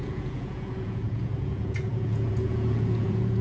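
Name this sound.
vehicle engine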